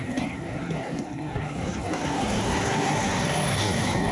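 A motor vehicle's engine running with a steady low hum, growing louder from about halfway through as it draws near.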